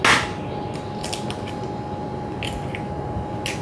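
An egg knocked once, sharply, against the rim of a glass mixing bowl to crack it, followed by a few faint small clicks as the shell is handled.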